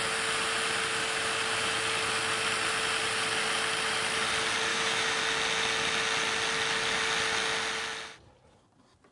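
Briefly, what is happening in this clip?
Corded electric foam-cutting saw running steadily as it slices through thick foam.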